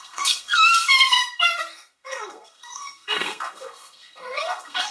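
A puppy yelping and whimpering in a string of short high-pitched squeals while its mother dog pins it down on its back to discipline it.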